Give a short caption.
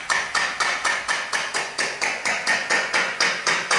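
Hand hammer striking thin sheet steel over a stake, a panel beater shaping a car body part with a bumping and planishing hammer.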